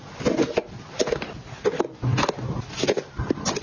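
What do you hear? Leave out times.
Close-up handling of toiletries and fabric packing pouches: rustling and scraping with many small clicks and taps as items are put into a toiletry bag and a hanging cosmetics organizer is unfolded.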